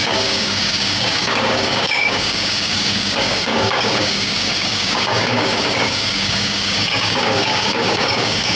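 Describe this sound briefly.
Glasses and bottles clinking as they are handled and set down on a steel bar counter.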